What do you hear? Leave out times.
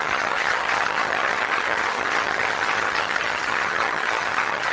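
Audience applauding.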